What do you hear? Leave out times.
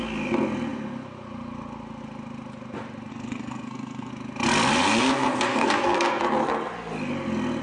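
Audi A4 B8 sedan's engine through an aftermarket Armytrix quad-tip exhaust, idling and revved hard five or so times, each rev rising and falling back to idle.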